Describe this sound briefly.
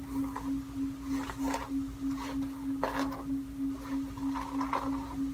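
A steady, pulsing hum on one pitch, with a few faint rustles of hair being gathered up by hand.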